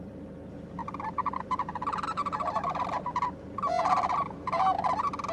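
A flock of sandhill cranes calling: rolling, trilled bugle calls from several birds overlapping in repeated bouts, starting about a second in.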